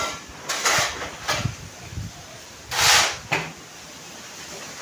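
Shovels scraping across a concrete floor and scooping the sand-and-cement mix for concrete blocks: a few separate scrapes, each under half a second.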